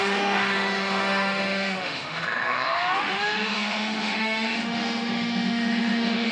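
Several racing scooter engines running hard at high revs at once, their pitches falling and rising as the riders lift off for the corner and accelerate out of it, with a brief lull about two seconds in.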